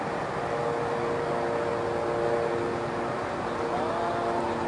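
Steady rumble of distant ships across open water, with several steady tones held for seconds from about half a second in, one of them wavering near the end.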